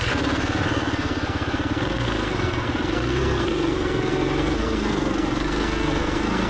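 Dual-sport motorcycle engine running on a dirt trail, its note rising and falling with the throttle. It cuts in sharply just after the start.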